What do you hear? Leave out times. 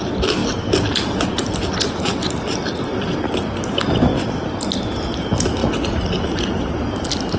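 Close-up eating sounds: a person chewing.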